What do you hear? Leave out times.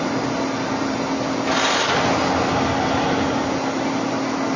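Horizontal boring mill running steadily with a drill in its spindle against a Caterpillar 950 Z-link: a constant machine hum with one steady tone.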